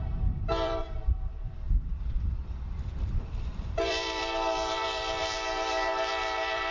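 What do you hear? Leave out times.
Freight locomotive's air horn sounding the grade-crossing signal.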